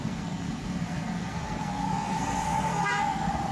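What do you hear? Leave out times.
Asphalt distributor truck running with a steady engine hum.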